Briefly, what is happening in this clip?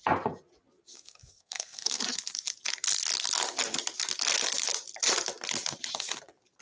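Foil trading-card pack wrapper crinkling and tearing open by hand.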